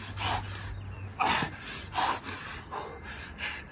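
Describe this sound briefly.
A man panting hard.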